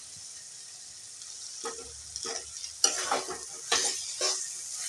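Jackfruit pieces being stirred into spiced masala in a hot kadhai with a metal spatula: a light steady sizzle, then from about two seconds in, several scraping strokes of the spatula against the pan.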